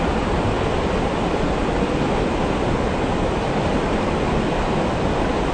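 Flowing river water rushing steadily, an even hiss with no distinct calls or knocks.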